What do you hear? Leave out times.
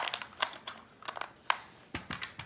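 Small hundred-board number tiles clicking and clattering against each other and a clear plastic compartment box as a handful is taken out.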